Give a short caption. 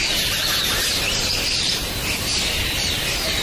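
Several birds chirping and trilling again and again.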